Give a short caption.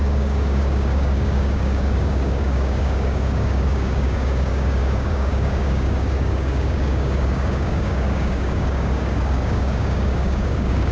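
A 180 hp Cessna 172's engine and propeller run steadily in cruise flight: a strong low drone under loud wind rushing over a microphone mounted outside on the wing strut.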